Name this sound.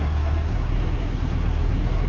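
car engine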